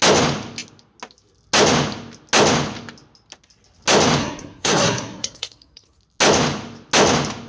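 Seven shots from a Smith & Wesson M&P Shield Plus 9mm micro-compact pistol firing 115-grain target ammunition, mostly in quick pairs under a second apart with a pause of about a second and a half between pairs, each shot echoing in the indoor range. Light metallic clinks of ejected brass casings hitting the floor come between the shots.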